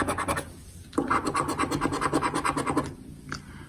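A coin scratching the coating off a scratch-off lottery ticket in quick back-and-forth strokes. There is a short pause about a second in, and the scratching stops about three seconds in.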